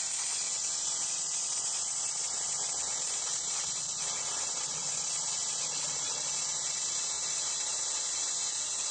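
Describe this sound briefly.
AC TIG welding arc on aluminium: a steady buzz with a strong hiss that holds unbroken.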